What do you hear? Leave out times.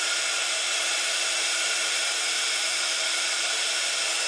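Craft embossing heat tool running with a steady fan whir, blowing hot air to melt embossing powder on a stamped piece.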